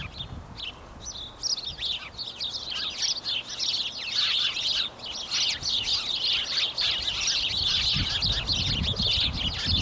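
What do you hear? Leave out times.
A flock of swallows chattering together in a bush.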